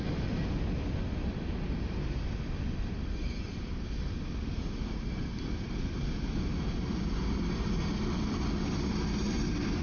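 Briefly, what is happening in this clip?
Freight cars, mostly covered hoppers, rolling past close by: a steady, loud rumble and clatter of steel wheels on rail.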